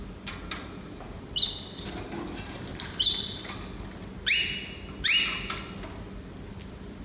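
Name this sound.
lovebird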